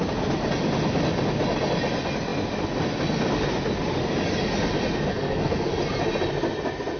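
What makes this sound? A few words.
freight train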